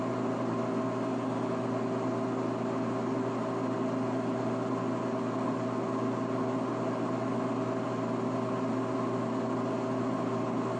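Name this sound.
aquarium pump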